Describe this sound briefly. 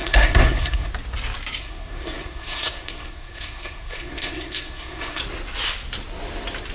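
Cordless drill driving screws into a wooden board to clamp copper-wire antenna whiskers.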